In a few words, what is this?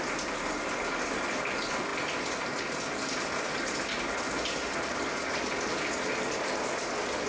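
shower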